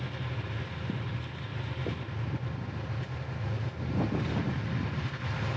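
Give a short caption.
The catamaran's twin diesel engines run steadily in reverse at low revs, a constant low drone, as the boat backs down on its anchor to set it and test the holding.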